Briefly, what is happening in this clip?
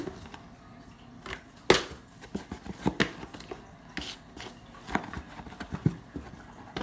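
A kitten batting at and bumping a cardboard shoebox: a string of irregular taps and knocks on the cardboard, a few of them sharper and louder.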